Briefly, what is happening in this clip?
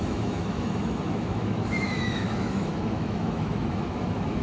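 E233-5000 series electric train standing at a platform, its onboard equipment giving a steady low hum.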